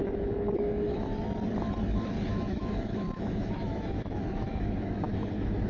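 Subaru Impreza WRX STI's turbocharged flat-four boxer engine running steadily under way, mixed with tyre and wind noise from the moving car.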